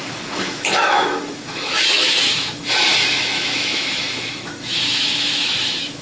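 A man breathing heavily through his nose, with two sharp sniffs about a half and one and a half seconds in, over a steady hiss.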